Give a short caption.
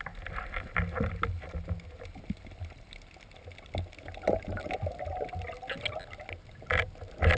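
Muffled underwater sound through an action camera's waterproof housing: low water noise with scattered knocks and clicks.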